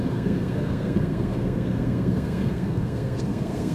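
Car engine running at low speed, heard from inside the cabin as a steady low hum.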